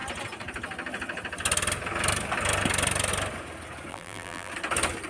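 Powertrac tractor's diesel engine running with a fast, even knocking beat, getting louder for a couple of seconds near the middle.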